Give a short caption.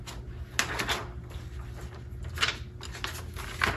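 Rustling and crinkling of a clear plastic laminating pouch being handled as a printed sheet is slipped into it, with a few brief light clicks and taps.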